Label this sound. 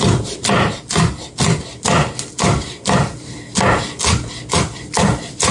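knife chopping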